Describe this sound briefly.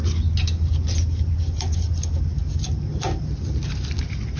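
Light metallic clicks and scrapes of a steel feeler gauge being slid into the air gap between the flywheel magnet and the ignition coil of a Kohler Magnum engine.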